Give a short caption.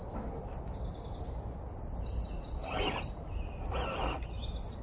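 Songbirds singing and calling: many short high chirps.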